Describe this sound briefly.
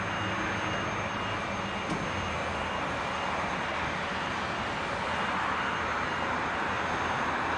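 Steady running of heavy construction machinery, the diesel engines of a crane and a semi tractor, as a precast concrete guideway segment is lifted. A faint, evenly pulsing high beep runs through it.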